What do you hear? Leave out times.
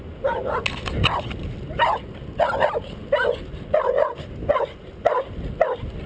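Low rushing wind and road noise from a moving bicycle.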